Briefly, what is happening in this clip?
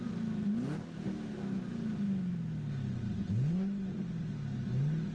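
Supercharged 6.2-litre LSA V8 of a 2015 Cadillac CTS-V Coupe revved in neutral through its dual exhaust, with the supercharger whining over the engine. It runs a string of quick blips, each rising and falling back.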